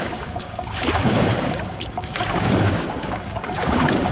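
Double-bladed kayak paddle dipping and pulling through calm sea water, a splash with each stroke, swelling and fading about every second or so.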